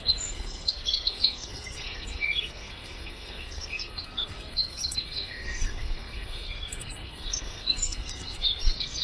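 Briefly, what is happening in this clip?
A flock of plum-headed parakeets chirping: many short, high calls, overlapping and irregular, over a low steady rumble.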